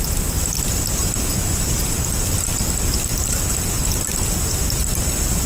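Long bamboo rainstick trickling: a faint, irregular patter of tiny ticks as its fill falls through the inside of the tube.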